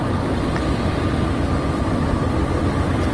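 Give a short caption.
Distant freight train approaching, not yet in sight: a low steady rumble that slowly grows louder, with a thin steady high whine over it.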